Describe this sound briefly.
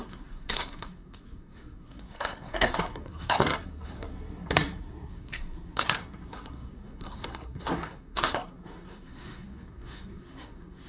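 Graphite pencil rubbing over tracing paper on a rubber carving block.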